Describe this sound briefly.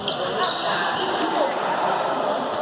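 Futsal ball being kicked and bouncing on a hard indoor court, knocks echoing in a large gym hall, with players shouting and calling during play.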